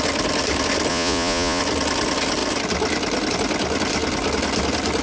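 Domestic sewing machine running steadily as it stitches a seam along a fabric strip, a continuous fast, even clatter of the needle mechanism with an occasional sharper click.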